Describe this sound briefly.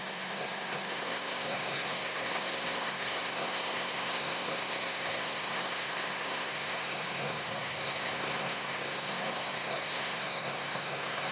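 Wood-Mizer LT40 band sawmill running steadily: its engine hums under the band blade sawing through a reclaimed Douglas fir piling.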